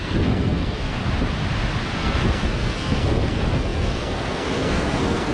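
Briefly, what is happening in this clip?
Ocean surf breaking and washing in a steady rush, with strong wind buffeting the microphone and adding a deep rumble.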